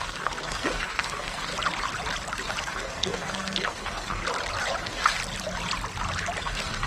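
Shallow river water flowing and trickling, a steady babble of many small splashes.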